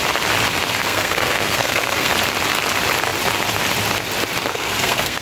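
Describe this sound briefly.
Steady rain falling, a dense even hiss that drops out briefly a few times.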